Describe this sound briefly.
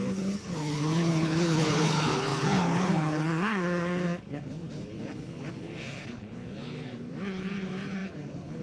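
Several motocross bikes racing, their engines revving up and down as the riders accelerate along the track.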